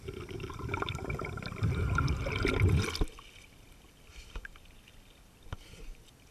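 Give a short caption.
Water sloshing and gurgling against a handheld camera as it is lifted through the surface.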